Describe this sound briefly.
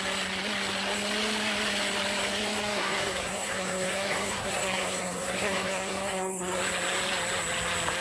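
Helicopter engine and rotor heard from inside the cabin as it comes down to land.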